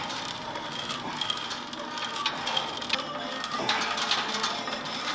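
Cable pulley machine worked through rope triceps pushdowns: a steady mechanical whir from the cable running over its pulleys, with scattered clicks from the weight-stack plates.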